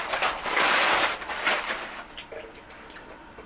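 Handling noise from a large plastic water jug being picked up and opened: a loud crinkling rustle about a second in, then a few light clicks and knocks fading away.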